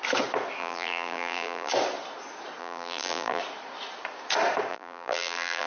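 Kitchen cleaver chopping long beans on a wooden cutting board: sharp chops at irregular intervals, some in quick pairs. Near the end comes a longer scraping rustle as the cut pieces are swept together on the board.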